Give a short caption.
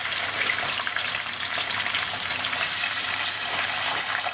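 Raw potato strips for french fries deep-frying in a pot of hot oil.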